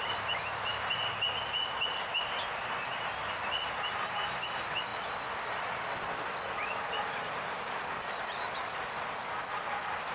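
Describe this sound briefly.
Outdoor park ambience: a steady, high, pulsing trill runs throughout over a soft wash of background noise.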